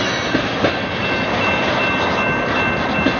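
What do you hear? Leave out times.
Freight cars of a manifest train rolling past: a steady rumble of steel wheels on rail with irregular clacks over the joints and the crossing, and a thin steady high tone throughout.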